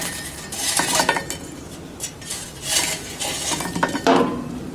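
Glowing charcoal briquettes scraping and clinking on the cast-iron lid of a 10-inch Dutch oven as they are set in place with tongs and tipped from a chimney starter, with a sharp knock about three and a half seconds in.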